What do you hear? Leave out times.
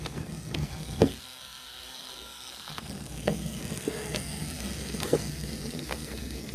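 IKEA Lillabo wooden toy train rolling along wooden track, its wheels clicking irregularly over the track joints under a low rumble.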